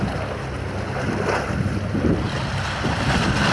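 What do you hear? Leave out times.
Wind buffeting the microphone over the steady wash of sea water, with a few short swells of hiss as gusts or small waves come in.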